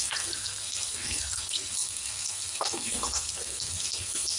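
Onions and slit green chillies frying in hot oil in a kadai: a steady sizzle with scattered small pops and crackles.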